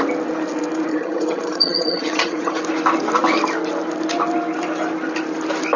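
Enamelled copper magnet wire rustling, scraping and squeaking as coils are worked by hand into the slots of an electric motor's stator, over a steady low hum. A sharp knock near the end.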